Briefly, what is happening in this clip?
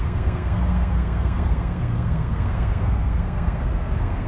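Busy city street traffic: vehicle engines and tyres in a steady low rumble, heard from a moving bicycle.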